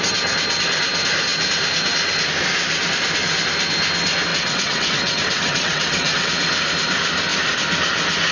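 Union Pacific 844, a 4-8-4 steam locomotive standing still, hissing steadily, with a thin high whine running through the hiss.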